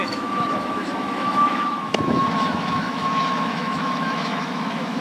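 Steady engine drone with a high whine that slides slowly down in pitch, and one sharp knock about two seconds in.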